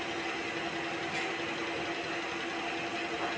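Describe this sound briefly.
LMW vertical machining centre drilling a copper workpiece with a twist drill: a steady machine hum with a constant high whine, and brief high squeals now and then as the drill cuts.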